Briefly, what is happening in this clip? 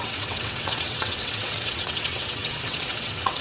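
Ground beef, bell pepper and tomato sauce sizzling in a nonstick frying pan, stirred with a wooden spatula: a steady sizzle with occasional taps and scrapes of the spatula on the pan.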